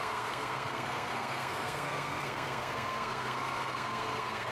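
Demolition excavator's diesel engine running steadily under load while its attachment works a corrugated metal wall.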